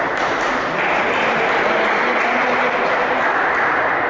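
Spectators applauding, a dense stretch of clapping that dips briefly about half a second in, then picks up again and fades near the end.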